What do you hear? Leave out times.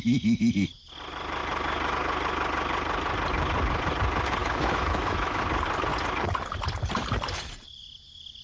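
Small toy tractor driving over stones in sand.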